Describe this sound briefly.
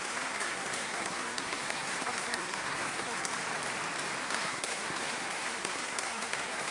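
Audience applauding steadily, the clapping even and unbroken.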